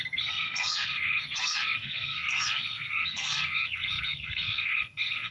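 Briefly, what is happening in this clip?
Bush quail calling.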